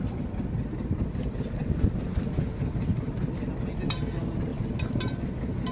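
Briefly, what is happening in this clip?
Steady low rumble of a fishing boat's engine running, with a few sharp clinks of steel pots and bowls.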